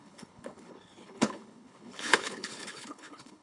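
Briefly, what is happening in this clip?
Three pull-start attempts on a Husqvarna LC221A mower's Briggs & Stratton 675EXi engine.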